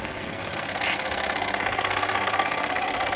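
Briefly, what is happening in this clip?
Bag-closing sewing machine stitching the top of a filled woven rice sack.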